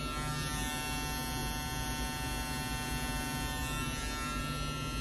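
Gamma+ Golden Gun hair clipper running at a steady buzz, with an even hum and a fine high whine that hold unchanged.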